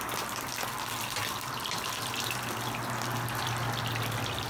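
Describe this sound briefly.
Slices of Vietnamese pâté pan-frying in hot oil in a wok.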